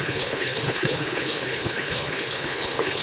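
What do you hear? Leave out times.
Electric hand mixer running at a steady speed, its wire beaters whipping egg whites into meringue in a stainless steel bowl.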